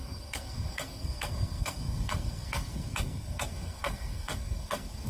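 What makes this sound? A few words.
bamboo tapping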